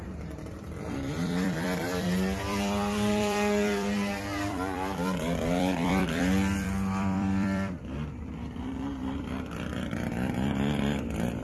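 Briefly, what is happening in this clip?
Engine of a radio-controlled model airplane in flight.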